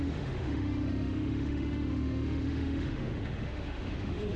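Motorcycle engine running steadily while riding on a wet road, under a broad rushing noise. The engine note breaks off briefly about half a second in, falls away about three seconds in, and wavers up and down near the end.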